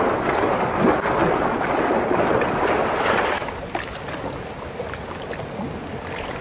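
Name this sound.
gold pan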